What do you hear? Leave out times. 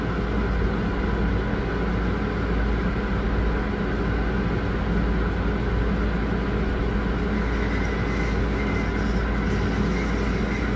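Steady mechanical hum and hiss, with a few faint clicks.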